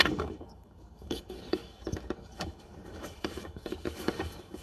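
Irregular close-up rustling and sharp clicks: handling noise from a phone camera pushed into a nest of newly hatched Daurian redstart chicks.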